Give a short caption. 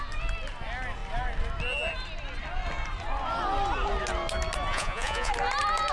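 Overlapping voices of sideline spectators and young players calling out, none of it clear speech.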